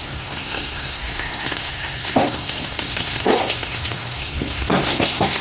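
Chopped onion sizzling in hot oil in a small steel pan, with a steady hiss. A steel spoon stirs it, scraping the pan a few times.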